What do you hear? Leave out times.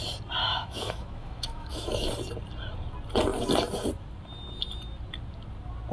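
Close-miked biting and chewing of braised pork leg.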